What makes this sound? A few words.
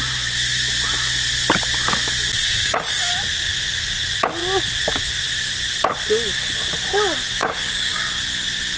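knife chopping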